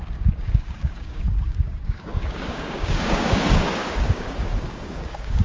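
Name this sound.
sea wave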